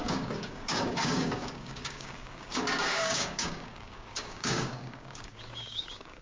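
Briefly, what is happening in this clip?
Steel calf chute banging and rattling as its gate is sprung and a calf is let out: a string of about ten sharp clangs and knocks.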